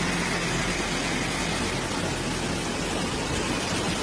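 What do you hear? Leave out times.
Steady, even rushing noise of fast-flowing floodwater and heavy rain.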